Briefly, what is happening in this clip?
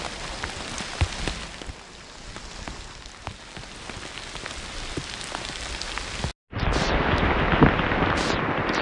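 Pouring rain falling on the bush, with single drops striking close to the camera.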